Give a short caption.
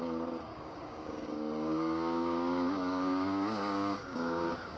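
Enduro motorcycle engine under load, ridden hard on a dirt trail and held at high revs.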